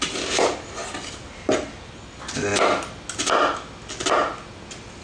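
Kitchen knife slicing through a red onion on a wooden cutting board: about six separate knocks of the blade against the board, roughly a second apart.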